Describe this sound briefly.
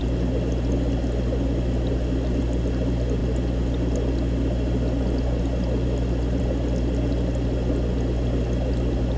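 Aquarium air stones bubbling over a steady low hum, heard from underwater inside the tank, so everything sounds muffled, with faint tiny ticks from the bubbles.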